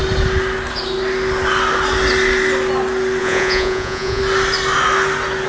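Crows cawing several times, harsh calls about a second apart, with small birds chirping briefly and a steady low hum underneath.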